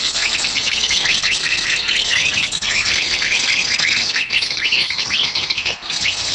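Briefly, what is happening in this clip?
Bird-lure recording: a loud, unbroken chorus of many small birds chirping rapidly over one another in quick high-pitched notes, the kind of noisy flock sound trappers play to draw birds in.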